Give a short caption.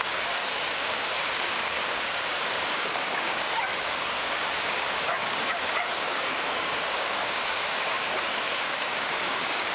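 Small waves breaking and washing onto a sandy shore, a steady hiss of surf with a few faint short calls here and there.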